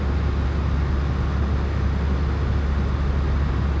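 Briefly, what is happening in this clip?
Steady low rumbling background noise with no changes in level.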